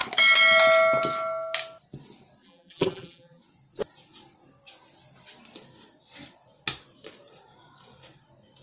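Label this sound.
dish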